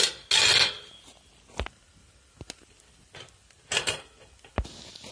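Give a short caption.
Stainless steel wire grill basket rattling and clinking as it is opened and handled.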